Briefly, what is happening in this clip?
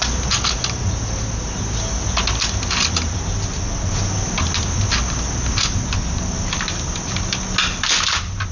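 Sharp plastic clicks of airsoft shotgun shells being handled and pushed one at a time into the magazine tube of a Maruzen M1100-mechanism shotgun.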